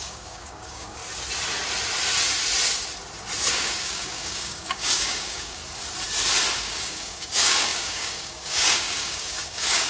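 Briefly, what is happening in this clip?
Garden fork raking and tossing dry fallen leaves.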